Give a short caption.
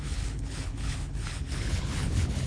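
Paint roller rubbing back and forth over rough concrete, a scraping swish with each stroke.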